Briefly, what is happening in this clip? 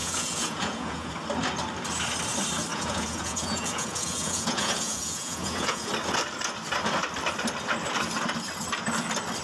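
Diesel engines of crawler excavators running steadily, overlaid by many irregular hard clinks and clatters of rock against rock and steel as the buckets handle boulders.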